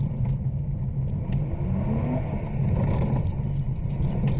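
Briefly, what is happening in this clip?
Rally car engine heard from inside the cabin at full effort, its revs climbing and dropping again and again through gear changes, over a steady rumble of road noise.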